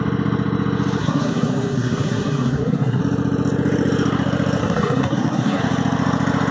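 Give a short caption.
Husqvarna Z254F zero-turn mower's engine running steadily at low throttle while the mower drives itself across the grass.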